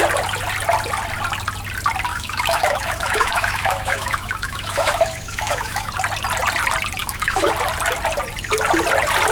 São Miguel-Azores-Portugal, 7 Cidades lake, water on metal gate